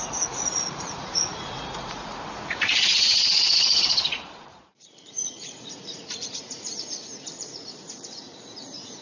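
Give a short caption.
Small songbirds chirping and calling, many short high chirps, some in quick runs.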